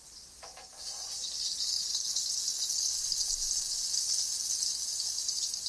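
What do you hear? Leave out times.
Garfish balls frying in hot olive oil in a cast-iron pot.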